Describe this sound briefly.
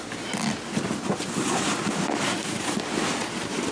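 A mermaid snake tail and its skin being handled, giving irregular rustling, scraping and light knocks.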